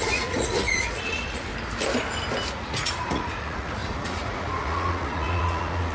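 Electric hose skiving machine running with a steady low hum while the end of a hydraulic hose is pressed onto its spinning cutter and pulled away. There are scrapes, clicks and short squeaks as the rubber outer cover is stripped thinner so the crimp fitting will slide on.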